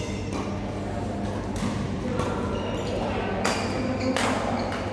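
Badminton rackets striking a shuttlecock in a doubles rally: sharp hits about every half second to a second, with short high squeaks from court shoes between them. A steady low hum runs underneath.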